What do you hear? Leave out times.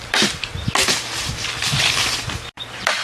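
A large knife chopping into bamboo: about seven sharp blows at uneven spacing, with lighter knocks between them.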